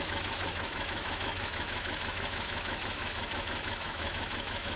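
A 1972 Triumph Spitfire Mk IV's four-cylinder engine idling steadily.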